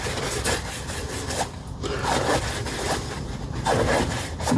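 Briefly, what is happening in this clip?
Greasy metal parts of a DeWalt DCF899 impact wrench's hammer mechanism being handled and wiped clean on a workbench: rubbing and scraping, with a few sharp knocks as pieces are picked up and set down.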